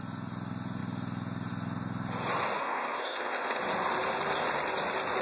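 Aebi motor mower engine running steadily with an even hum. About two and a half seconds in, the sound changes to a noisier engine-and-machinery clatter from an Aebi TerraTrac pulling a belt rake through hay.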